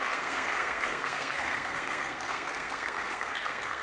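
Steady applause from an audience and the choir, many hands clapping at once.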